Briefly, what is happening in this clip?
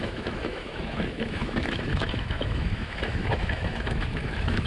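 Mountain bike riding downhill on a dirt singletrack strewn with pine needles and volcanic rock. The tyres roll with a continuous noise, and frequent rattles and knocks from the bike come as it goes over bumps.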